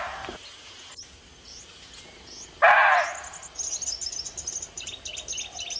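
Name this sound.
muntjac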